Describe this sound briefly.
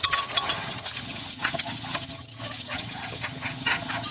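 Dry leaf litter crackling under the feet of working Asian elephants walking through forest, over a steady high-pitched drone.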